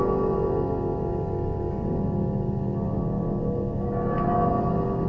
Soundscapes > Other
Text-AeoBert-Pad-06
A homemade elecric aeolian harp set up during a storm in Midlothian Scotland. These are some of the highlights from a 12 hour recording the reflect the violence and strength of the storm we had. The harp was set up on the roof of a shed and bore the brunt of the storm.
strings, dischordant, wind, storm